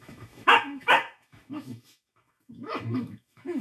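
A Labrador puppy and a Jack Russell terrier vocalising in rough play: two sharp barks close together about a second in, then a run of shorter grumbling growls. These are play noises between two dogs in consensual play, not a real fight.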